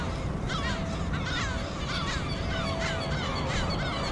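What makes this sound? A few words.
bird flock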